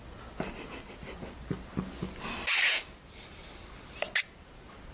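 A short, sharp hiss, about a third of a second long, about halfway through, followed by two quick clicks near the end.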